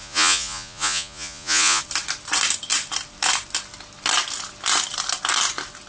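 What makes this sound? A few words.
pepper grinder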